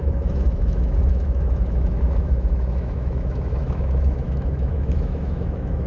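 Car driving along a paved road: a steady low rumble of engine and road noise.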